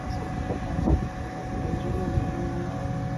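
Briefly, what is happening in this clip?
Caterpillar hydraulic excavator running steadily, its engine rumbling under a steady whine.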